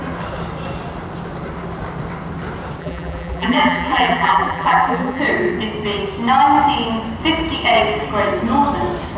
Ely, Station Rd, Cambridgeshire, Ely, UK - Diesel train stopped and departing
Diesel train stopped in train station and departing. Sounds from arriving travellers and public announcement
Train diesel arrêté en gare, puis re-démarrant. Annonce et bruits de voyageurs arrivant en gare.